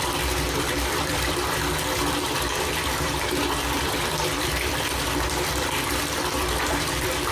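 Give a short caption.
Water running steadily from a bathtub tap, an even rushing with a faint steady hum under it.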